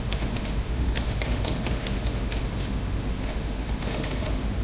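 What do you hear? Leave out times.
Computer keyboard being typed on: faint keystrokes in short, irregular bursts with pauses between them.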